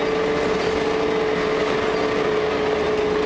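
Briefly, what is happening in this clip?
Jelcz L100 city bus running, heard from inside the passenger cabin.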